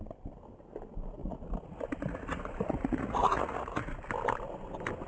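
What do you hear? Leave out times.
Amplified pond-water recording: faint, irregular crackling and gurgling.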